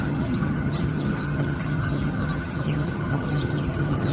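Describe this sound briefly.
Outdoor park ambience.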